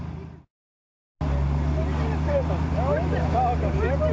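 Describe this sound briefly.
A vehicle engine running steadily at a low, even speed.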